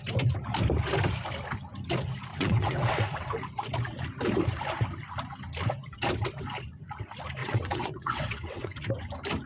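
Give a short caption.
Water sloshing and trickling against a small boat's hull, with irregular knocks and clicks throughout.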